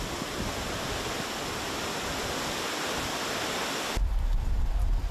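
Storm ambience: a steady rushing hiss of wind and rain. About four seconds in it switches abruptly to a low, gusty rumble of wind buffeting the microphone.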